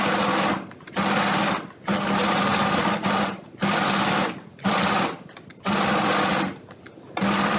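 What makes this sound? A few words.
sewing machine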